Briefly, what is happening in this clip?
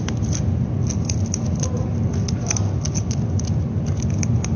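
Plastic drinking straws being rolled and handled by hand, with scattered light clicks and scratching.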